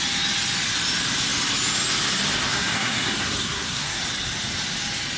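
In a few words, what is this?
airplane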